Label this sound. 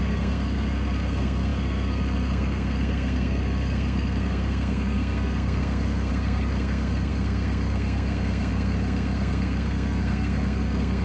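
skid steer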